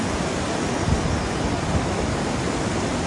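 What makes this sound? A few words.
floodwater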